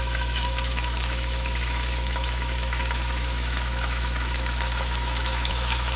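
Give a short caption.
Slices of firm tofu sizzling in hot olive oil as they are laid into the pot one by one.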